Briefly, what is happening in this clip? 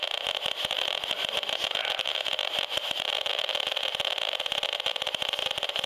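HF35C radio-frequency analyzer's audio output crackling with a dense, nearly continuous stream of rapid clicks over a steady hiss. Each click is a pulse picked up from the wireless transmissions of a bank of smart meters.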